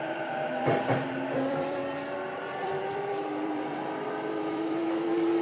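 JR East E233-series electric train heard from inside a motor car, with the whine of the traction motors and inverter rising gently in pitch as the train picks up speed, over the rumble of wheels on rail. Two sharp knocks come about half a second in.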